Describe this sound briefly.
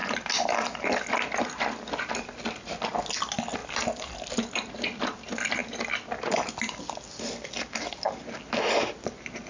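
Close-miked mouth sounds of eating spicy tteokbokki: chewing soft, chewy rice cakes, glass noodles and cheese in sauce, with many wet smacks and clicks.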